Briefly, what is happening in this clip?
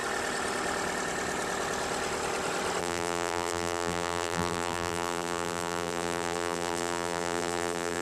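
Mazda Demio's 1.3-litre four-cylinder petrol engine idling steadily, heard with the bonnet open.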